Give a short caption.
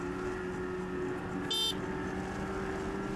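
Revolt RV400 electric motorcycle accelerating under way, a steady whine rising slightly in pitch over wind and road rumble.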